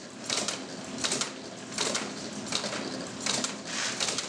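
Motor-driven pecan cracker running: the electric motor hums steadily while pecans crack through the mechanism in loud crunching bursts about every three quarters of a second.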